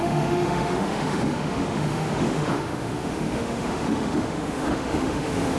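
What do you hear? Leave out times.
Meitetsu 1000/1200 series limited-express electric train pulling out of the station and gathering speed along the platform, its running noise growing slowly louder.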